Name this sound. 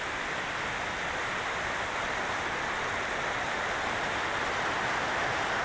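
stream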